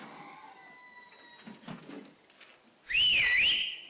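A quiet stretch, then about three seconds in a short, loud, high whistle whose pitch dips and rises again, lasting under a second.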